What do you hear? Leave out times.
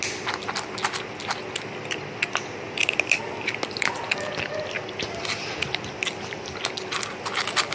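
A rat gnawing and chewing a piece of raw pumpkin.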